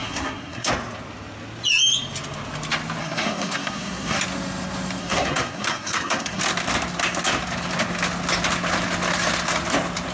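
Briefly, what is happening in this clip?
Rear-loader garbage truck's natural-gas engine speeding up to drive the hydraulic packer.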